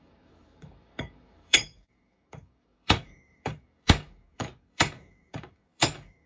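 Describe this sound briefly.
Ball-peen hammer striking the rivets of a chainsaw chain's master link against a steel axe head, peening them over so they mushroom onto the link. Sharp metal taps.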